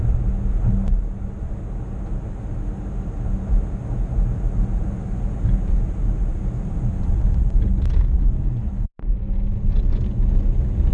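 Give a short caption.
Steady low engine and road rumble inside the cabin of a 2015 Dodge Charger AWD cruising at speed.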